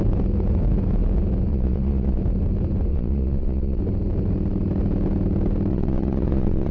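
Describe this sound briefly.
2003 Harley-Davidson Heritage's V-twin running steadily at cruising speed, heard from the rider's seat as a constant low drone.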